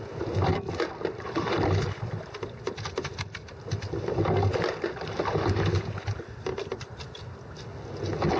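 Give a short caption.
Sculling boat being rowed.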